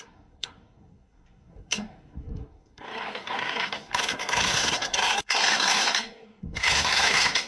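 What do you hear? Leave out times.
A few light taps and a knock from a mallet on the auger's drive sprocket.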